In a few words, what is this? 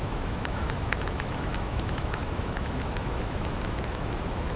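clicks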